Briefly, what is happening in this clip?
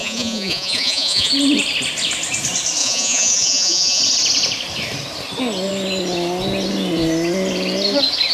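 A songbird singing the same high trilled phrase over and over, each ending in a falling flourish.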